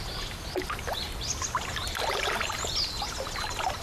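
Gentle water lapping against a small wooden rowboat, with light drips and one small splash just under a second in.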